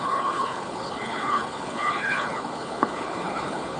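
A bird calling: a run of four short, high, arched calls with a steady outdoor background, and a single sharp tap about three seconds in.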